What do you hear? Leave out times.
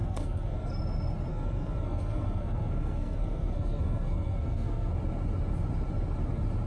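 Steady low rumble of a moving road vehicle heard from inside the cabin: engine and tyre noise, with a faint steady high tone over it and a couple of light clicks.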